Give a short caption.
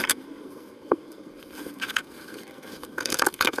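Close handling sounds at a desk.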